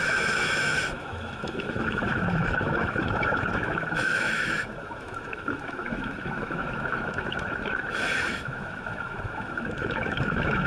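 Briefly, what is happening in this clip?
A scuba diver breathing through a regulator underwater.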